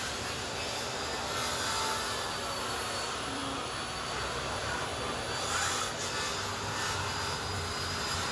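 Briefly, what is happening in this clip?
A steady mechanical drone with faint, held whining tones, from an engine or motor running in the background.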